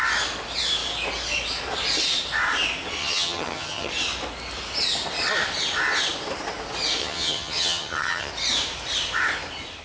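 Crows cawing again and again, with smaller birds chirping among them; the sound cuts off suddenly near the end.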